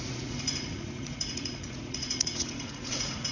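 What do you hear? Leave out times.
Wood fire crackling in the firebox of a wood-burning kitchen stove, with scattered small pops and clinks over a steady low hum.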